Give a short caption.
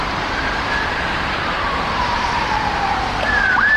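An emergency vehicle's siren wailing, its pitch slowly rising and falling.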